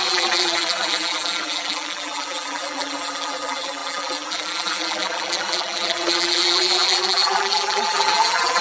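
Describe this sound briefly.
Clicks and knocks as the lid of a Miele Complete C2 Cat & Dog canister vacuum is shut and handled.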